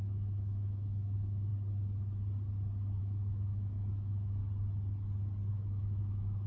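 A steady low hum with no other events.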